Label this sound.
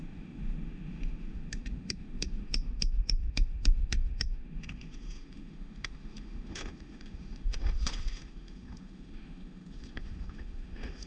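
oyster shells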